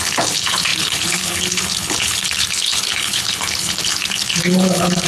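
Masala-marinated fish frying in hot oil in a pan: a dense, continuous sizzling crackle that grows a little louder toward the end.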